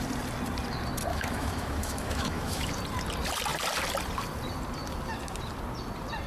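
A mirror carp thrashing out of a wet landing net into shallow water: a short burst of splashing a little past halfway, with quieter water sloshing before and after.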